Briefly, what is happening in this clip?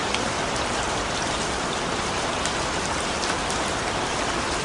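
Steady rain, an even hiss with scattered small drop ticks throughout.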